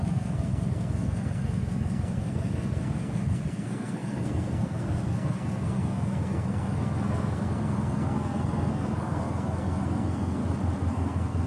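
Subaru Impreza WRX (GDA) with its EJ20 turbocharged flat-four engine idling steadily through an aftermarket exhaust muffler.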